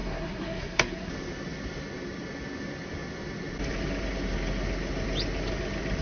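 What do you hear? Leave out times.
John Deere 3046R compact tractor's diesel engine running with its front-mounted 59-inch snow blower working: a steady drone over a low rumble.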